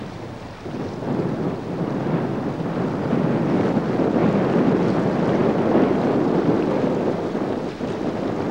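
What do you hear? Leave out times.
Wind buffeting the camcorder microphone.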